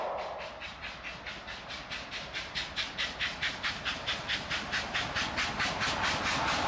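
LMS Stanier Black 5 two-cylinder 4-6-0 steam locomotive working hard at speed, its exhaust beats coming in a fast, even rhythm that grows louder as it approaches.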